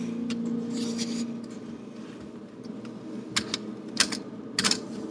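A small dog's claws clicking on a hard surface as it shifts about: a few scattered light clicks, most of them in the second half.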